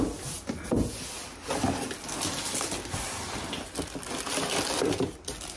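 Cardboard box and packing material of a cookware set being pulled open and handled: irregular crinkling and rustling with a few sharp knocks, the loudest near the start, about a second in and about five seconds in.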